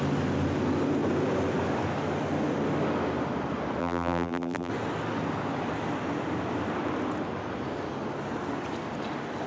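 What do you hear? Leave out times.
Steady road traffic noise.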